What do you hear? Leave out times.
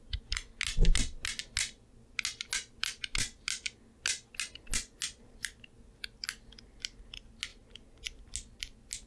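Fidget cube's small switch being flicked close to the microphone: runs of sharp clicks, some fast and some spaced out.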